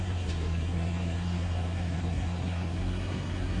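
Kubota U17 mini excavator's diesel engine running steadily under load, a low even hum, as the machine raises its boom to level itself on the trailer ramps.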